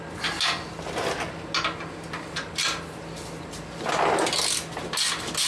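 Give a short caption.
Metal hand tools clinking and tapping on the steering rack mounting bracket hardware as its nuts are tightened.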